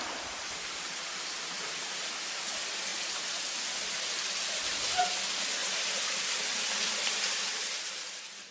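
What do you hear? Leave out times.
Small waterfall pouring into a rock pool: a steady rush of falling and splashing water.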